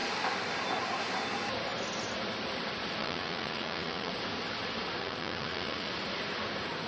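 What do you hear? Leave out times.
Muddy water jetting from a burst pipe main under pressure, a loud steady rushing hiss. The main ruptured during a pressure test.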